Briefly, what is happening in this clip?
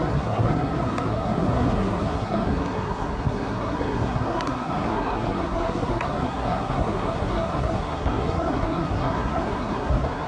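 Wind rushing over the microphone of a moving electric scooter, mixed with tyre and road rumble: a steady, loud noise with a few light knocks.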